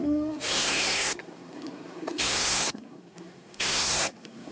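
Power drill driving screws through the metal castor brackets into a pine plank, in three short bursts about a second and a half apart, with a quieter whine between them.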